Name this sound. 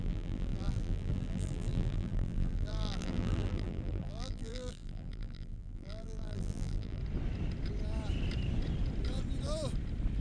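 wind noise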